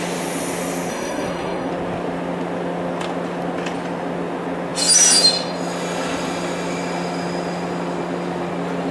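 Electric commuter train standing at the platform, its onboard equipment humming steadily. About five seconds in there is a short, loud burst of hissing compressed air, with a fainter hiss near the start and a few light clicks.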